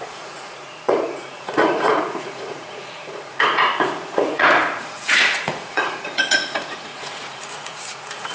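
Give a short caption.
Socket wrench clinking and clanking on the steel bolts and eccentric bodies of an Allis-Chalmers power-shift wheel rim while the mounting bolts are tightened. It comes in irregular groups of sharp metal clinks.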